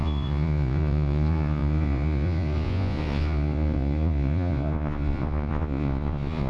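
Motorcycle engine running as the bike is ridden through traffic, its pitch wavering up and down about halfway through, with wind rushing over the microphone.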